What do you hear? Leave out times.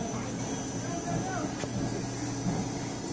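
Build-A-Bear stuffing machine's blower motor running continuously while fluff is blown into a plush bear: a steady rush of air with a thin high whine and a low hum, unchanging throughout.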